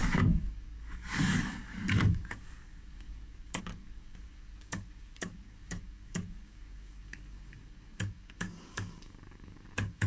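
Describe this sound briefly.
Someone handling a Blomberg integrated washing machine.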